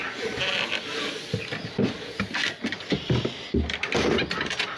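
A plastic tub of rice-husk bedding handled and tipped into a wooden cage: husks rustle, and the tub knocks sharply against the cage several times.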